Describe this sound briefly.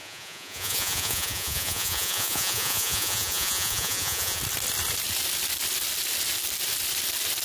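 Shrimp sizzling on a hot flat stone over a wood fire, with many small crackles.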